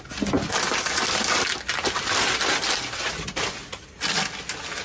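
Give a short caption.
Newspaper crinkling and rustling as it is handled and pulled off a wrapped item, with short crackles.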